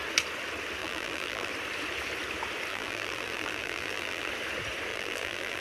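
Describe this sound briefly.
Creek water rushing steadily through a narrow gap in a brush-and-earth dam, pouring past a bamboo cage trap.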